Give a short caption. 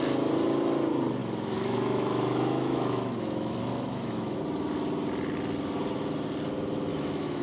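Big-engine mud-bog trucks revving as they run through a mud pit.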